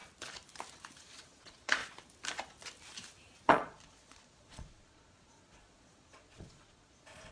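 A deck of oracle cards being shuffled by hand: a run of short, irregular card-on-card rustles and slaps, with a louder knock about three and a half seconds in as the deck is squared against the table.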